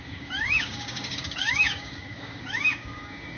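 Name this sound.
bird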